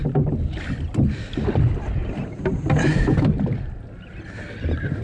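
Small fishing boat rocking on the water, with water slapping the hull and scattered knocks and clatter on deck.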